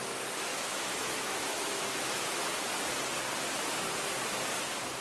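Steady rush of water from a waterfall, an even roar with no breaks.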